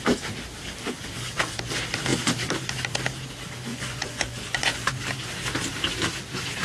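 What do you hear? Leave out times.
Scattered scrapes and sharp taps of hand work on a mud-plastered earthen pit wall.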